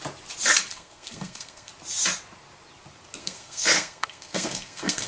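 Chihuahua sniffing and snorting in short bursts with its nose pushed into the bedding where a ferret hides, every second or so, with several quick ones near the end.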